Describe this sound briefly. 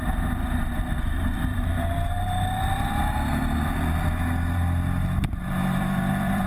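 BMW K75 motorcycle's inline three-cylinder engine running under way, its note rising and falling with the throttle through the bends, with a few brief dips in loudness, recorded from the windshield.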